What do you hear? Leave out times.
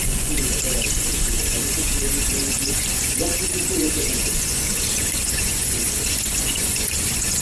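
Tall rainstick standing upright, its filling trickling down inside in a faint, steady patter of fine ticks, like light rain.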